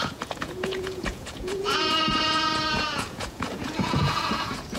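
Lamb bleating three times: a short call at the start, a long one of about a second in the middle, and a shorter one about four seconds in.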